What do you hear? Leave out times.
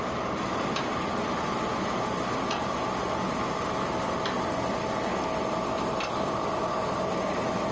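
Brush-roller potato washing and peeling machine running, with water spraying and potatoes tumbling over the rotating brush rollers.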